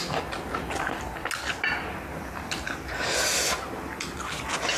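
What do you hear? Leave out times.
Close-up eating sounds of grilled apple snails: scattered sharp clicks of snail shells and a toothpick against a ceramic plate.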